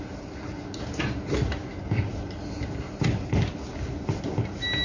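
Small clicks and knocks of a screwdriver against plastic-and-metal HP LaserJet 2055dn printer parts being worked by hand, the two loudest a quarter-second apart about three and a half seconds in. Near the end a steady high beep starts.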